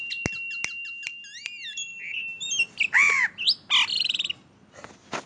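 Common myna calling: a long, steady whistle laced with clicks and wavering whistled notes, then, about two and a half seconds in, harsh squawks and a quick rattling call.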